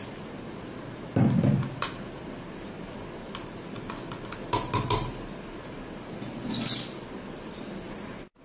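A metal spoon clinking against the inside of a glass jar of red chilli pickle as it is stirred, in short clusters of clinks. A louder knock with clinks comes about a second in, and a brief scrape comes near the end.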